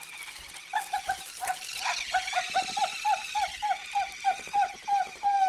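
Squeaker in a plush dog toy squeaking over and over as a puppy chews it, about three short squeaks a second at the same pitch, ending in one longer squeak before stopping suddenly.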